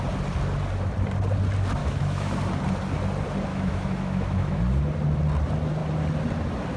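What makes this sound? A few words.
outboard motor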